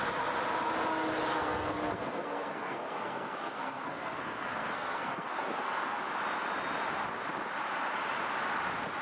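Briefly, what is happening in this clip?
Four turbofan engines of an Airbus A380 running at taxi power as the airliner turns and rolls along the taxiway: a steady jet rumble and hiss.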